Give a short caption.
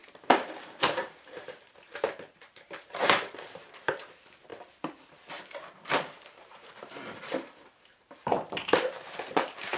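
Cardboard shipping box being handled and cut open: after a short quiet, scattered knocks and scrapes as the packing tape is slit.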